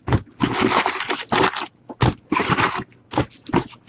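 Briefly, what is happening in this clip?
Clear plastic wrap being torn off a box of trading-card packs and crumpled, and the foil packs handled, in a run of short, irregular crinkling and rustling bursts with sharp clicks.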